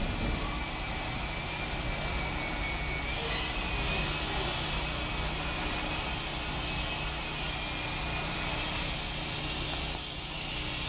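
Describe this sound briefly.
R68 subway train running over elevated steel track and moving away, its wheels squealing in several high, wavering tones.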